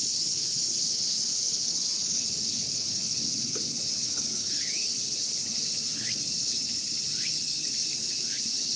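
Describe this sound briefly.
Insects droning in a steady, high-pitched chorus.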